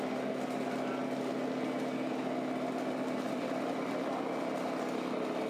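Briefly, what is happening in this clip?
RC model truck's engine-sound module playing a steady truck-engine idle through its small speaker.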